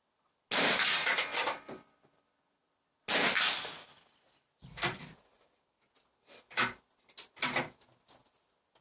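Two .22 rimfire target rifle shots about two and a half seconds apart, a double shot on one slow run of the moving target, each ringing on in echo. Several lighter clacks and knocks follow.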